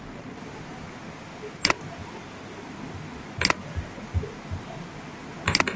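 Computer mouse clicking: two single sharp clicks about two seconds apart, then two more in quick succession near the end.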